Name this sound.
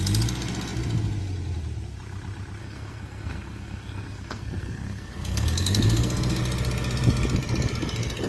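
tractor engine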